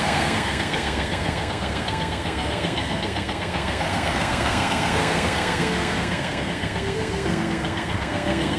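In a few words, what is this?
waves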